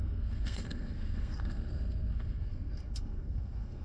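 Car running, heard from inside the cabin as a steady low rumble, with a sharp knock about a second in and two quick clicks near the end.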